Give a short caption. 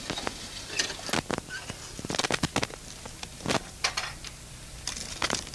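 Irregular sharp knocks and clicks of a handheld camcorder being jostled, over the low steady hum of a moving vehicle.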